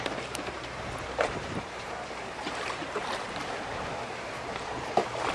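Wind blowing across the microphone, a steady rushing noise, broken by three sharp knocks.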